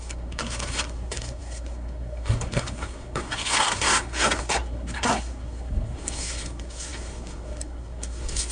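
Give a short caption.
Trading card packs being torn open and the cards handled.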